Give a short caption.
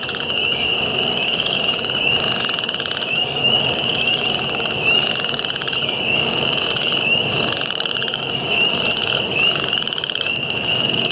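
A dense chorus of spring peepers and chorus frogs calling together.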